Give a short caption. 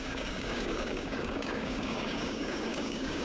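Mountain bike rolling fast down a dirt singletrack trail: steady tyre noise on the dirt, with rattles and knocks from the bike over bumps throughout.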